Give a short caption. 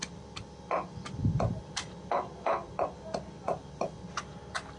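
Wooden pestle pounding green chillies, ginger, garlic and black pepper in a wooden mortar into a paste.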